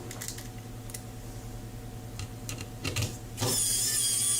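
A few light clicks, then about three and a half seconds in a click and an electric precision screwdriver starting up with a steady high whine. It is turning one of the short black screws, which is worn out and doesn't grip anymore.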